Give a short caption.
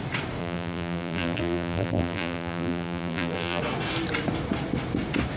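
Marker pen drawing on a whiteboard, faint: short scratchy strokes and light taps of the tip.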